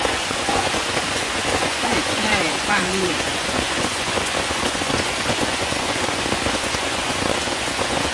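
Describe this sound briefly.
Heavy rain falling steadily, a constant even hiss with no let-up.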